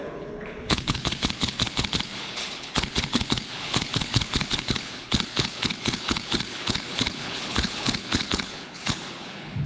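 Gas blowback airsoft rifle, an M4-type carbine, firing rapid strings of sharp cracks. The strings start about half a second in and stop shortly before the end.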